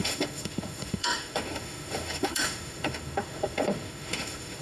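Light, irregular metallic clicks and clinks of a 13 mm wrench on the brake hard-line fitting as it is cracked loose from the brake hose, with a sharper clink a little under two and a half seconds in.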